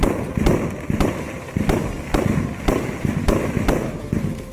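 Aerial fireworks display: a rapid string of shell bursts and bangs, about two a second, each trailing off briefly.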